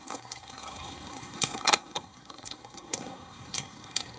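Beyblade Burst top spinning in a plastic stadium: a steady whirr broken by several sharp plastic clacks of hits, the loudest two close together about two seconds in.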